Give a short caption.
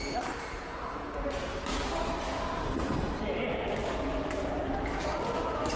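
Badminton rally in a large, echoing sports hall: sharp racket hits on the shuttlecock at irregular intervals.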